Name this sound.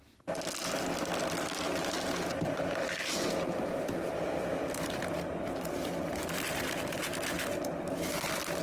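plastic bag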